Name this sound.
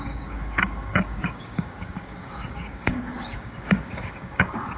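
handling noise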